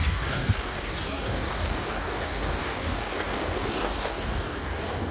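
Wind blowing on the microphone with a steady low rumble, over small sea waves washing against shore rocks.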